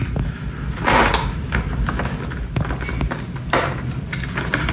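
An empty dog-food bag crinkling under a puppy's paws as it moves about on it: a sharp rustle about a second in, another near four seconds, and smaller crinkles and ticks between.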